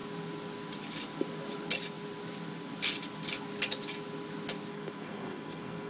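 Small plastic LEGO pieces clicking and rattling against each other as a hand sifts through a pile of loose bricks, with a handful of light, separate clicks spread through, over a faint steady hum.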